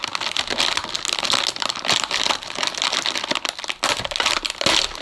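Plastic wrapper of a Double Stuf Oreo package crinkling and crackling as its film lid is peeled back and pulled open, with one louder crack near the end.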